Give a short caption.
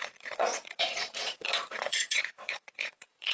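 Slate pencils crunched and chewed right at a close microphone.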